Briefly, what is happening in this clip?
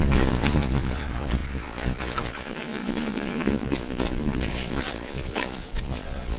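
Wind rumbling on the microphone while a mountain bike rolls down a rocky, rutted trail. Frequent clatters and knocks come from the tyres and bike going over stones.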